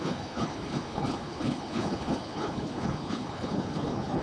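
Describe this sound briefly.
Saddle-tank steam locomotive working a train.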